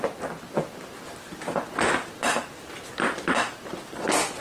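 Passenger seat of a Yamaha MT-07 being fitted back onto the tail and pressed down into place: a string of sharp, irregular knocks and clunks, about nine in under five seconds.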